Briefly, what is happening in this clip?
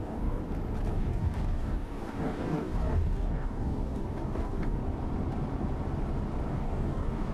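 Car engine heard from inside the cabin, working hard with its pitch rising and falling, over a loud low rumble of road noise.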